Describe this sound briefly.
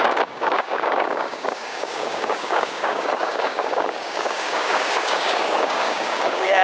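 Strong wind buffeting the microphone over waves breaking on a rocky lakeshore, a loud, continuous rushing with gusts rising and falling.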